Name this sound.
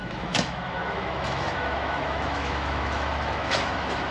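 truck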